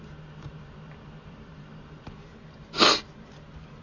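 One short, sharp burst of hissing noise about three seconds in, over a faint steady hum.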